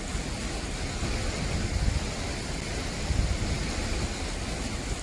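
Hail and rain falling on an asphalt road: a steady hiss, with a low rumble swelling about two and three and a half seconds in.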